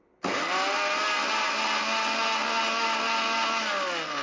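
Electric mixer grinder with a stainless steel jar blending yogurt and chocolate. The motor starts suddenly about half a second in and runs steadily, then is switched off near the end, its pitch falling as it winds down.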